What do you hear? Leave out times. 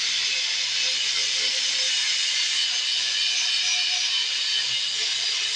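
Electric angle grinder with an abrasive disc running steadily against the rusted steel blade of a sickle, grinding off rust.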